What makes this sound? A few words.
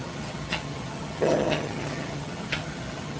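clock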